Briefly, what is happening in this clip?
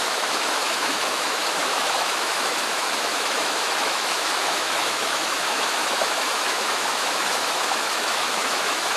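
Shallow rocky stream flowing over and between moss-covered stones: a steady, even rush of running water.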